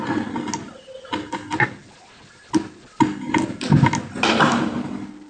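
Scattered light clicks and taps, a few seconds apart with the loudest about one and a half seconds in, from crocodile test clips being handled on a ceiling fan motor's leads and capacitor, over a faint steady hum.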